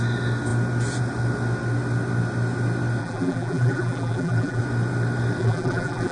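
Steady low hum with a thin high tone held above it, unchanging throughout, and one faint light tick about half a second in.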